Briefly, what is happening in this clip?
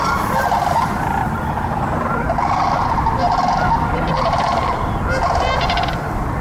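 A flock of sandhill cranes calling.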